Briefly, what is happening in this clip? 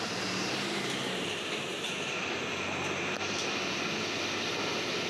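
City bus heard from inside the cabin at road speed: a steady engine hum under rushing tyre and wind noise.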